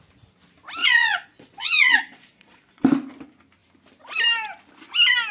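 Young kittens meowing in distress while sitting wet in a bucket of bath water: about five high calls, each falling in pitch, with a single sharp knock about two and a half seconds in.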